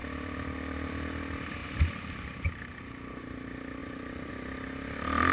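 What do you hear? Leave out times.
Suzuki DRZ400SM's single-cylinder four-stroke engine running under way, its pitch rising and falling with the throttle.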